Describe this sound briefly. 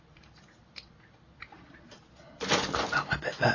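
Sprue cutters snipping grey plastic miniature parts off the frame and cleaning them up: scattered sharp snips and clicks.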